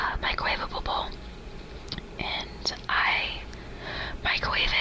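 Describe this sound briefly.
Whispered speech: a woman talking continuously in a whisper, with short pauses between phrases.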